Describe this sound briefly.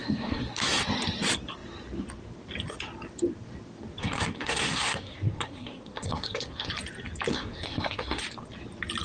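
A person chewing macaroni and cheese close to the microphone: irregular wet mouth clicks and smacks, with a few louder bursts now and then.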